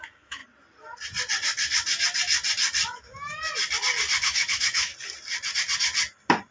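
Rapid back-and-forth rubbing strokes in two runs, about eight a second, as a starter motor's overlong carbon brush is worked down to size; a single sharp click follows near the end.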